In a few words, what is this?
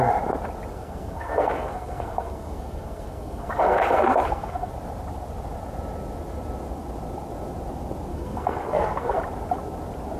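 water splash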